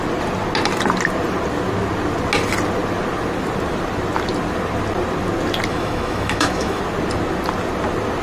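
A metal ladle clinking and tapping against a steel pot and serving bowl as chicken curry is scooped out, in a handful of scattered sharp taps over a faint steady background hum.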